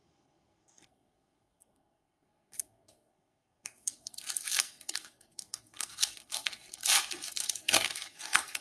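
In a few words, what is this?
card pack wrapper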